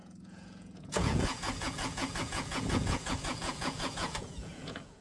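Kioti compact tractor's diesel engine cranking on the key, a fast even chugging that starts about half a second in and fades out near the end, after a steady low hum.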